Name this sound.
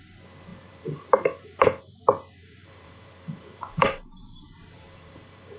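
knock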